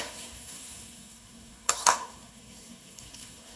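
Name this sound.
wok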